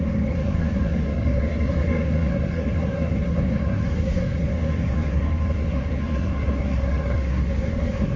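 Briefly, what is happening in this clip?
Gosport Ferry's engines running steadily under way, heard on board: a constant low drone with a few steady whining tones over it.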